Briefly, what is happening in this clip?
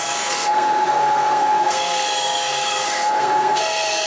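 Porter-Cable bench disc sander running with a steady whine while the edge of a steel sheet-metal blank is ground against its abrasive disc.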